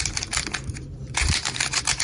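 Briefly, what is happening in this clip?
QiYi MS 3x3 magnetic speed cube being turned fast during a solve: quick bursts of sharp plastic clicks as its layers are turned.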